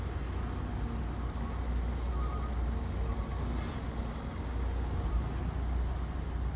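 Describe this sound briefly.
Caterpillar high-reach demolition excavator's diesel engine running steadily under load as the arm works, a constant low rumble.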